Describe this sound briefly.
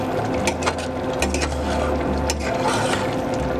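Thick chana dal simmering and bubbling in an open aluminium pressure cooker on an induction cooktop, over the cooktop's steady hum.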